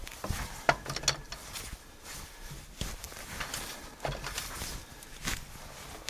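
Irregular metallic clicks and knocks, a few seconds apart, as hands handle the three-point lift arm and its locking-ring hardware on the shaft.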